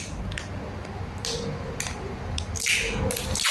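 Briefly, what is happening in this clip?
Clear packing tape being pulled and torn and a plastic-wrapped parcel crinkling.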